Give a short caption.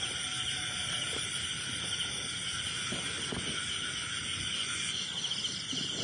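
Night chorus of crickets and other insects: steady, high-pitched trilling in several layered pitches. A few soft knocks come through.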